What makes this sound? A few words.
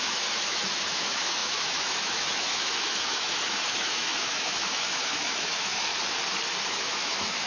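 running water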